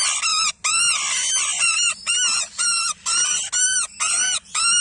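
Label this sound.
parrot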